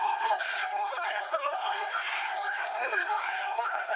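Young men laughing hard: a long run of short, high-pitched giggles and snickers.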